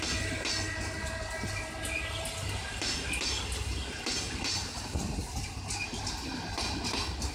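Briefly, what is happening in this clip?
Passenger coaches rolling past as the train pulls out, their wheels clacking over the rail joints in an uneven string of knocks over a steady low rumble.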